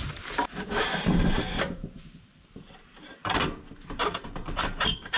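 Sheet-metal stovepipe being worked loose and pulled out of its metal roof collar: a scraping rustle, a short lull, then a run of sharp metal clicks and knocks in the second half.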